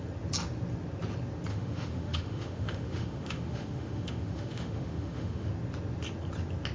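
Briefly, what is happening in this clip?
Close-up chewing and crunching of tortilla chips loaded with nacho toppings, with sharp crunches scattered irregularly throughout. A steady low hum runs underneath.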